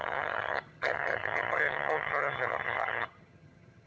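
Air-traffic-control radio from an airband scanner: a short burst of static hiss, then a tinny, narrow-band voice transmission that cuts off sharply about three seconds in. A low steady rumble remains underneath.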